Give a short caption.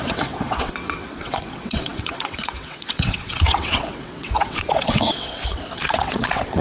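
A dog chewing and eating pizza.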